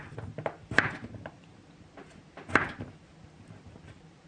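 Kitchen knife slicing through a raw potato and knocking down onto a cutting board. There are three sharp chops, the first two about a second apart and the third nearly two seconds later, with lighter taps between.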